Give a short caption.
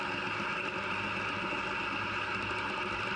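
Model train running along the track: the steady rolling noise of wheels on the rails and motor hum, picked up close by the camera riding on the train, with faint ticking over the rail joints and turnouts.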